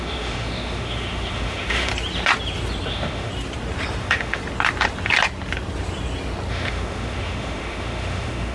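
Sharp clicks of a SIG P365 pistol being drawn from and pushed back into a Vedder LightTuck Kydex holster: one loud click about two and a half seconds in, then three quicker clicks between about four and five and a half seconds in.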